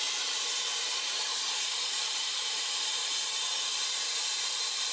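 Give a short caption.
Torch flame hissing steadily as it heats a 3/4 inch copper refrigerant line joint for silver soldering.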